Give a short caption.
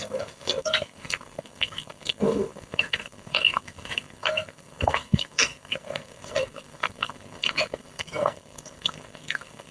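Close-miked chewing of bakso meatballs: soft wet mouth smacks, with scattered sharp clicks of a plastic spoon and fork against a glass bowl.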